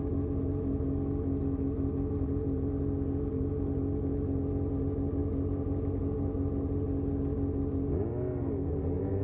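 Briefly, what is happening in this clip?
Motorcycle engines idling steadily among a crowd of bikes.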